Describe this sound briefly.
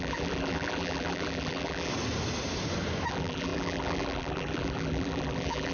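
Double-stack intermodal freight cars rolling past close by: a steady rumble of steel wheels on rail, with brief faint wheel squeaks now and then.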